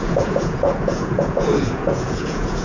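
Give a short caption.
Marker writing on a whiteboard.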